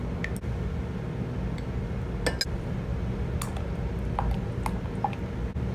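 A few light clicks and taps of a glass bowl against a white ceramic mug as thick white cream is tipped from the bowl into the tea. The sharpest click comes about two seconds in, over a steady low hum.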